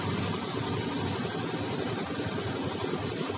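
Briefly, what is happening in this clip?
A construction machine's engine running steadily at a constant speed.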